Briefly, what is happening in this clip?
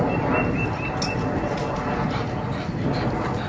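Outdoor ambience: birds calling over faint, indistinct voices.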